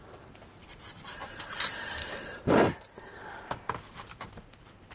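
Handling noise of polystyrene foam pieces being rubbed and scraped against a hardboard base, with one short, louder sound about three seconds in and a few light clicks.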